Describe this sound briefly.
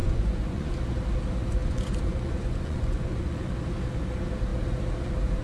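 A car driving at steady speed, heard from inside the cabin: a constant low rumble of tyres and engine with a faint steady drone, and a few faint ticks.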